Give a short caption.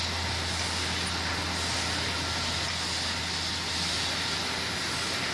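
Toilet-paper and kitchen-towel converting line running: a loud, steady mechanical din of the machinery.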